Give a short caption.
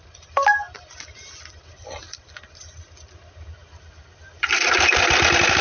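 A few faint clicks and knocks.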